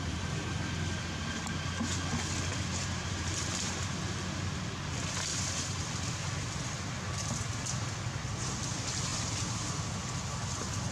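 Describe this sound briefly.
Steady outdoor background din with a low hum, broken by scattered light clicks and rustles from the branches as a young macaque climbs through them.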